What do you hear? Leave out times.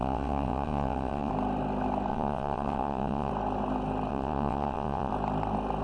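Old Johnson outboard motor running steadily at low, no-wake speed as the boat moves along, a constant engine hum.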